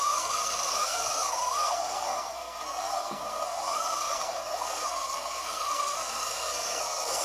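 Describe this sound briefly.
Radio-controlled model tank.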